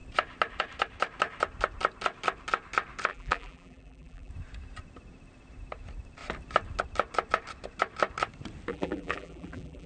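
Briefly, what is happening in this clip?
Roasted spices and garlic being pounded by hand in a mortar.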